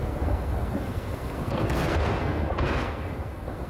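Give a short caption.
Aerial firework shells bursting in deep, rolling booms that run into one another.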